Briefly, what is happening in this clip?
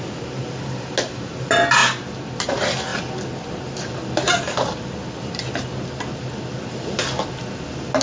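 Spatula and utensils knocking and scraping against a stainless steel bowl as chopped fruit is stirred into thick custard: about a dozen irregular clinks.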